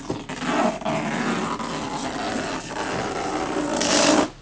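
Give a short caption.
Protective plastic film being peeled off a monitor's screen.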